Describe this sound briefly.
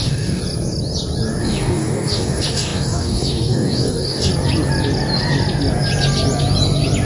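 Morning countryside ambience: small birds chirping steadily throughout.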